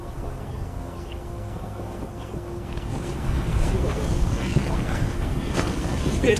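Wind rumbling on the microphone on an open beach, with indistinct voices of several people in the background from about halfway, growing louder toward the end.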